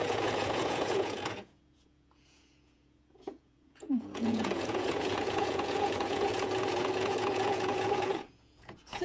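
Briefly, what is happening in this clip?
Domestic electric sewing machine zigzag-stitching around paper envelopes.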